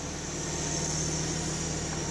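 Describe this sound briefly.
Diesel engine of a Cat knuckleboom log loader running steadily as it works the grapple. A few sharp knocks come through.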